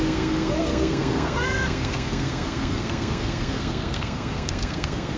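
Domestic cat meowing: a short rising note about half a second in, then one arching meow just after, with a few faint clicks later on.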